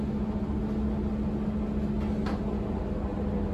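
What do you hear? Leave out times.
Interior of a 2022 Eldorado National Axess BRT transit bus under way.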